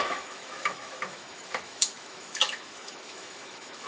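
A few faint, sharp clicks and light knocks, about five spread across the seconds, as a stick blender is handled against the side of a plastic bucket of soap oils.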